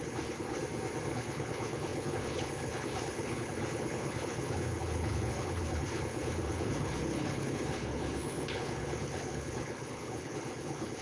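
Steady rushing hiss of compressed air blowing from the jets of an air carbon arc gouging torch with its air valve open, with a low rumble underneath.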